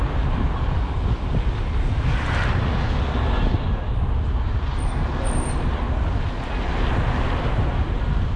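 Wind buffeting a GoPro's microphone on a moving bicycle, a steady low rumble, with road traffic noise underneath.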